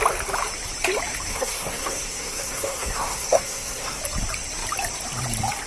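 Flood-swollen stream running, with scattered small splashes and sloshes of water around people wading waist-deep in it.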